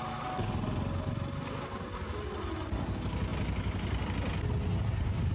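Motorcycle engine running while riding at low speed, with wind rumbling on the microphone.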